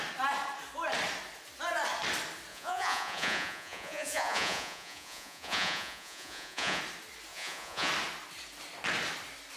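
Repeated thuds of several people landing jumps together on a wooden floor, about one landing a second, with short vocal sounds from the jumpers between the landings.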